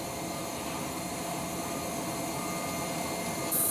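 Steady drone of a machine running, with several held hum tones. Near the end a loud, high hiss cuts in suddenly.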